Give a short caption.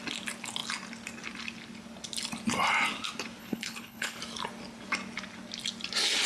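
Close-up eating sounds.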